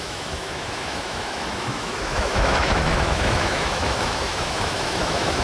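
A mountain stream in flood, rushing and churning with a steady roar of white water that grows louder about halfway through. Wind gusts rumble on the microphone.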